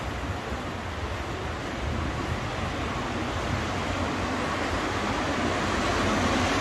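Steady rush of road traffic and tyre noise, slowly swelling to its loudest near the end as a car passes close by.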